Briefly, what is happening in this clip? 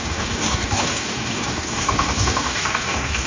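Belt-driven sugarcane juicer machine running steadily, its ribbed steel rollers crushing sugarcane stalks fed through by hand.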